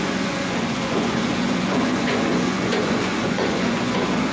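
Caterpillar 320D long-reach excavator's diesel engine running steadily as the boom works the bucket, with several sharp knocks from about two seconds in.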